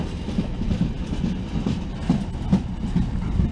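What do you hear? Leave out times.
Train running along the track, a loud, steady rumble.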